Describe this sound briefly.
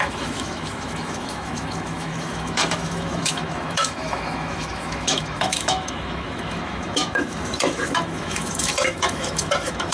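A spoon stirring spinach and chicken in a metal pot, clinking and knocking against the pot with brief metallic ringing.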